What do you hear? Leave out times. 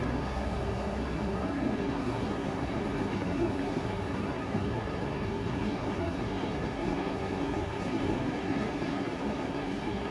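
Class 67 diesel locomotive's two-stroke V12 engine running as it hauls a rake of Mark 4 coaches past.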